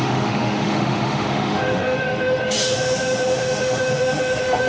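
MTR M-Train's door-closing warning sounds as a steady tone for about three seconds, starting about two seconds in, as the doors close at the station. A hiss joins it midway as the doors slide shut, and a faint click comes near the end. Under it all runs the stationary train's steady hum.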